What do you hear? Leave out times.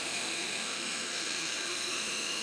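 Waring Pro MG855 electric meat grinder's 450-watt motor switched on and grinding raw meat: a steady whining hum.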